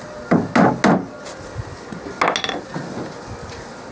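Hammer knocking a wooden stretcher into the freshly glued dovetail joints of a chest-of-drawers carcass: three sharp taps about a quarter second apart, then a quick cluster of two or three more about two seconds in.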